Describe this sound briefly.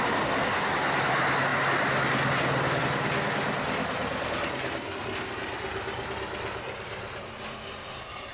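Scania T-series bonneted trucks' diesel engines running loudly as the trucks drive past, one loud pass that stops abruptly.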